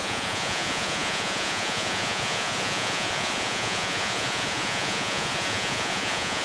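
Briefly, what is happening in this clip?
Heavy rain falling steadily.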